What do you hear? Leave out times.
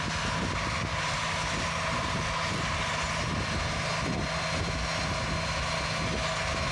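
Engines of a Fendt wheeled tractor and a John Deere tracked tractor running steadily under heavy load as they pull against each other: a deep, even diesel drone with a steady hum above it.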